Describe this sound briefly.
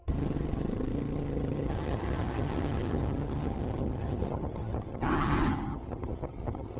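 Road vehicles driving.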